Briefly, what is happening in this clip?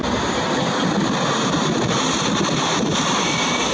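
Distant jet engine noise of a Boeing 777-300ER's GE90 turbofans, a steady rushing roar mixed with wind on the microphone.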